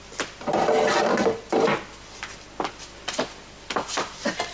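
Kitchen handling noises: a scrape of wood and dishware about a second in and another shortly after, then a scatter of light knocks and clicks.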